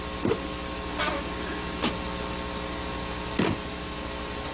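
Three sharp clicks about a second and a half apart over a steady electrical hum.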